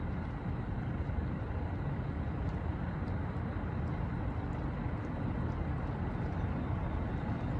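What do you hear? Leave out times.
Steady low outdoor rumble, even throughout.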